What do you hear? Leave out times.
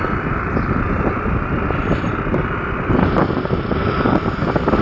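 Yamaha motor scooter being ridden at low speed: engine running with wind noise buffeting the microphone.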